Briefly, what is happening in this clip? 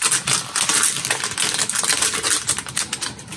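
Paper planner pages rustling and clicking as they are handled and fitted back into place: a dense, irregular run of quick ticks and rustles.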